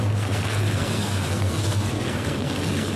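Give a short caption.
Hilleberg Enan tent fabric rustling as its 9 mm DAC pole is fed through the full-length pole sleeve, over a steady low rumble.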